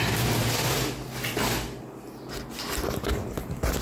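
Rustling and crinkling of a woven plastic sack being handled, followed by a few sharp clicks and knocks near the end.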